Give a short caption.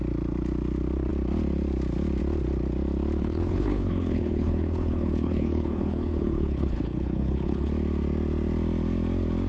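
Yamaha WR450F's single-cylinder four-stroke engine running.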